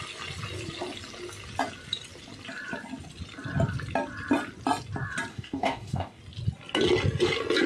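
Spice tempering sizzling in hot oil in an aluminium pot, with a steel spoon clicking repeatedly against a steel plate and the pot rim as ground roasted spice powder is scraped in. Near the end the sizzling gets louder as the spoon stirs the powder into the oil.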